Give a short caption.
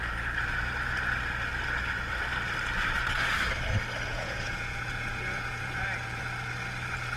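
Side-by-side UTV engine running steadily at low speed as the machine churns through deep mud and water.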